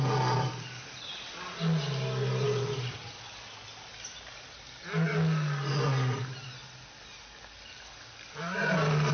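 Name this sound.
lion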